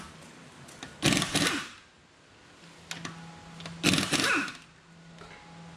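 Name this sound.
impact wrench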